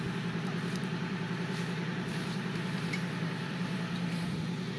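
Off-road prototype buggy's engine idling steadily while the buggy sits nose-down in a mud pit.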